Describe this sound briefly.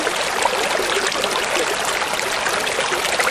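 Steady rushing of running water, like a stream, with no other sound.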